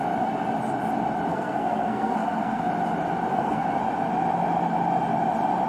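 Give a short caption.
Metro train running, heard from inside the carriage: a steady, continuous running noise with a whine whose tones drift slowly up and down in pitch.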